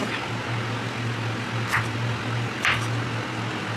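Knife cutting small eggplants on a chopping board: two sharp cuts about a second apart, over a steady low hum.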